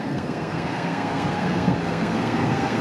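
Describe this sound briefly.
Street traffic, with a single-deck bus pulling past close by and its engine humming over steady road noise.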